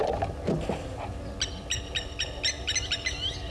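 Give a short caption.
Blacksmith lapwings calling in rapid runs of sharp, repeated notes, in three bursts.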